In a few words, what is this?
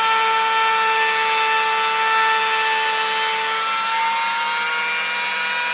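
CNC router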